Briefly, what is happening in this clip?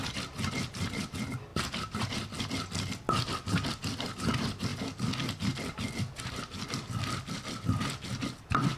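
Spices being ground by hand on a grinding stone: stone rubbing and scraping against stone in quick, steady, repeated strokes.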